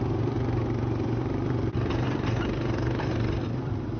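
Honda Foreman 450 ATV's single-cylinder four-stroke engine running at a steady pace while it tows a field sprayer.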